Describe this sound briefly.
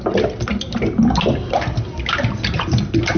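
Eggnog glugging out of a plastic half-gallon jug and splashing into a stainless steel sink.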